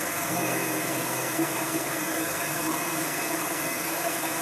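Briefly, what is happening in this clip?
Electric mixer grinder running steadily, its motor spinning a small stainless-steel jar that purees chopped tomatoes with a little water into chutney.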